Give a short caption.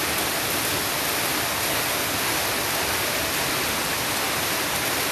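Steady, even rushing of flowing water from an indoor water channel, unchanging throughout.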